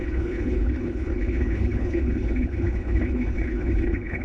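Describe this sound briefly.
Onboard sound of a rally vehicle's engine running steadily under way, with a constant low rumble from the tyres on the gravel track.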